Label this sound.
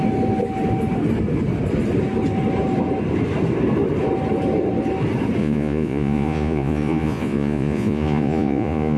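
train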